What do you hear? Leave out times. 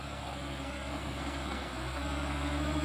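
Diesel engine of a Mitsubishi Fuso Canter HDX 136 PS light truck pulling up a muddy climb, growing louder as it nears.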